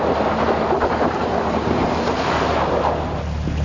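Wind rushing on the microphone over a Jeep Wrangler JK's engine running, its tyres spinning in loose dirt.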